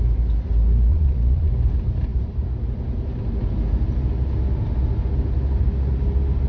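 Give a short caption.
Steady low rumble of a motor vehicle running, with no distinct events.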